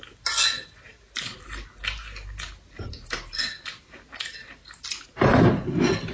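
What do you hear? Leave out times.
Close-up chewing with the clink and scrape of a spoon and fork on ceramic plates as two people eat.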